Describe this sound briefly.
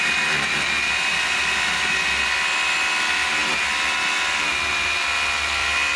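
Electric power drill boring injection holes into the mortar joints of a stone wall for a drill-and-inject damp-proof course, running with a steady high whine.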